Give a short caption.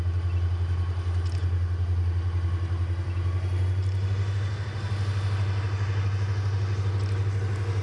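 Diesel-electric freight locomotive approaching slowly, its engine's low rumble growing louder as it nears, with a thin high whine slowly rising in pitch.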